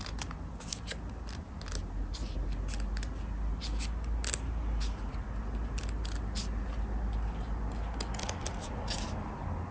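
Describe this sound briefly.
Scissors snipping faintly in short, irregular runs of crisp clicks, as when packaging is cut open.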